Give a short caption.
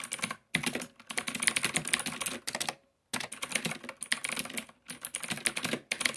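Fast touch-typing at about 80 words a minute on an Xtreme Gaming mechanical keyboard with clicky Outemu Blue switches.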